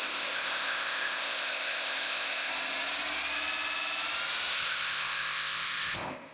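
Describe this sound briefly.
3D-printed 170 mm electric ducted fan, driven by a 7070 motor through a planetary gearbox, spins up to a loud rush of air with a gear whine that climbs slowly in pitch.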